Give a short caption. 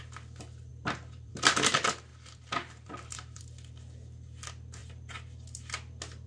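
Tarot cards being shuffled by hand: scattered soft card clicks.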